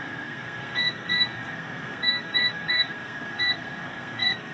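Tower air fryer oven's touch-control panel beeping with each button press as the cooking time is set: eight short, identical beeps at uneven intervals, over a steady high whine.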